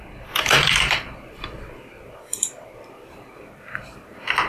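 Computer keyboard typing: a quick run of keystrokes about a second in, then a few single clicks spaced apart, and another short run near the end.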